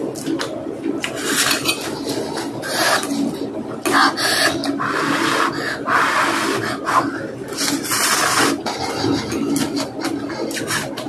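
Close-up eating sounds from a man eating masala Maggi instant noodles. There are several drawn-out airy bursts as he blows on forkfuls and slurps the strands in, with chewing and small clicks of the fork against the glass bowl.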